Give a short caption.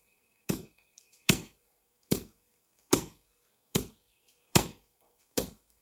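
Wheat being pounded by hand in a mortar to hull it.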